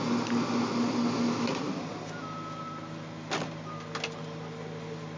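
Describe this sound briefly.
Steam iron pressing fabric.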